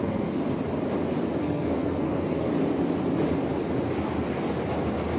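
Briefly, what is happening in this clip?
81-717-series metro train accelerating away from a station.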